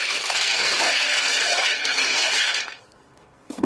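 A hand stirring powder-coated cast lead bullets around in a pan of water: loud, steady swishing and sloshing that stops about three seconds in, then a short knock near the end. The bullets are being stirred in the water they were quenched in to help them come apart.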